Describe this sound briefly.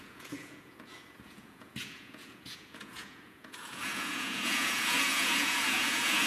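A few light clicks of a spray bottle trigger and handling.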